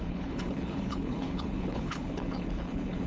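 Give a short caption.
Eating sounds of someone chewing shrimp and rice eaten by hand: mouth clicks and lip smacks that come in small clusters, over a steady low hum.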